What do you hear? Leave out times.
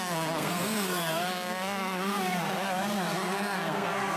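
Several motocross motorcycles racing, many engines revving up and down at once, their pitches rising and falling over one another.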